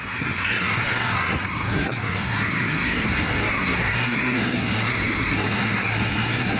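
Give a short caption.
Bajaj Pulsar NS motorcycle engine running while riding, its pitch rising and falling a few times with the throttle, over a steady rush of wind and road noise.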